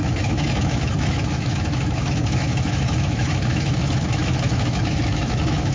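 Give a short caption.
Muscle-car exhaust: a Chevelle's engine rumbles as it rolls past.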